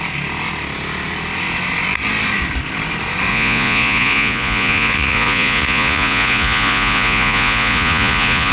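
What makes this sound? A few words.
ATV engine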